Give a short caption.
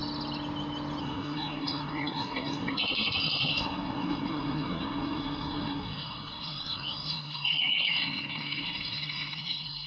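Songbirds singing.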